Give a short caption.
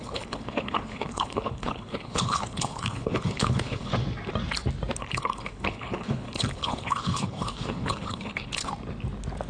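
Close-miked eating sounds: chewing with many small wet clicks, and the squelch of rice and sauce being worked by the fingers.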